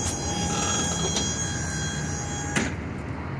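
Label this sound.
liftgate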